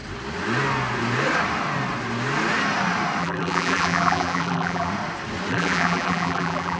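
Freshly rebuilt Toyota 7M-GTE turbocharged inline-six revved several times in a row, its pitch climbing and falling with each blip, with the turbo audible as a whooshing rush on the revs.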